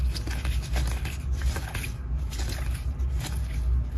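1991 Upper Deck baseball cards being flipped through by hand, each card sliding off one stack onto another with quiet, irregular rustles and ticks, over a steady low hum.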